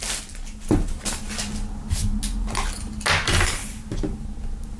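Handling noise on a wooden tabletop: a handful of light knocks and rustles as packaged items are moved and set down, the two loudest knocks about a second in and just after three seconds.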